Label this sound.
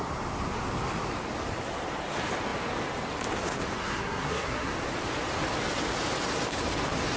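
ocean waves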